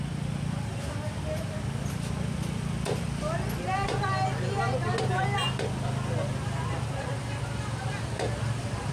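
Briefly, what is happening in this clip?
Heavy knife chopping fish into chunks on a wooden log block.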